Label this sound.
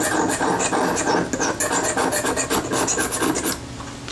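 scalpel scraping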